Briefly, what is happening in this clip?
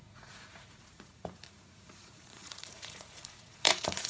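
A small brittle object cracking and crunching under a sneaker sole as it is stepped on.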